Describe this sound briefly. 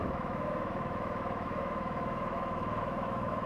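An engine running steadily at an even speed, a constant hum that holds one pitch throughout.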